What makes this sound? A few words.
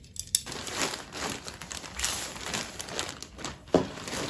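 plastic bag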